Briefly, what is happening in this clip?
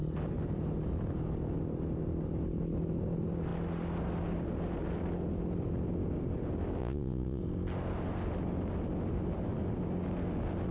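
Motorbike engine running steadily at cruising speed, its pitch shifting slightly a few times, under a steady rush of wind and road noise.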